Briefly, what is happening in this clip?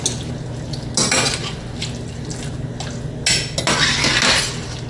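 Metal spoon stirring thick curry in a stainless steel pot, scraping and clinking against the pot's sides and bottom in irregular strokes.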